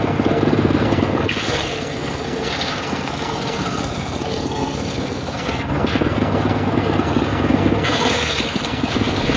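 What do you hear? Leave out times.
Homemade engine-driven circular sawmill running and ripping a teak log: a steady engine drone under the blade's sawing noise, which swells in several stretches as the log is pushed through the blade.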